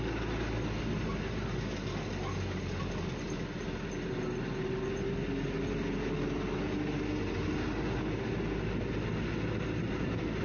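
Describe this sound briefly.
Tourist land train, a road vehicle pulling open carriages, running along the road, heard from on board.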